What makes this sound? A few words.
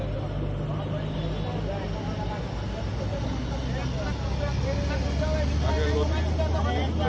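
engine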